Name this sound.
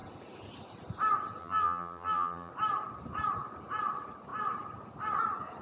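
bird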